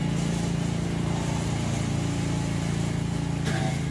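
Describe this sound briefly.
Engine of a homemade walk-behind brush mower running steadily at working speed while cutting brush, with a few sharp knocks scattered through.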